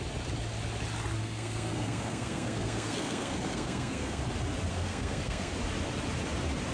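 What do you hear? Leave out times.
Steady rushing noise with a low hum underneath, with no single event standing out.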